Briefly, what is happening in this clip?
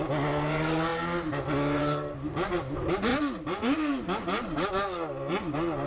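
Yamaha XJ6's inline-four engine through a straight-pipe exhaust, pulling steadily with its pitch slowly climbing.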